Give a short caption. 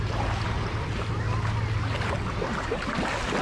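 Beach ambience: an even wash of surf and wind with scattered distant voices.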